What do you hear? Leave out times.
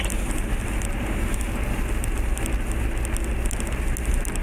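Car driving seen from inside the cabin: steady low rumble of the engine and tyres on a rough, wet, potholed road, with scattered knocks and rattles as the wheels hit the bumps.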